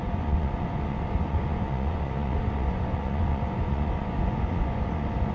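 Room tone: a steady low hum with faint constant noise and no distinct events.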